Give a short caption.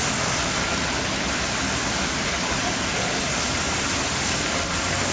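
Steady rushing hiss of a pond fountain's spray falling back onto the water.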